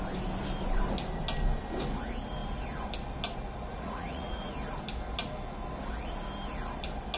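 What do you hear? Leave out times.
Complex Scan D1000 motorised turntable running near its top rotation speed.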